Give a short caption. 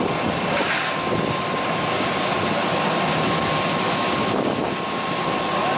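Fire engine pumps running at pressure while hose and deck-gun water streams spray, a loud, steady rushing noise.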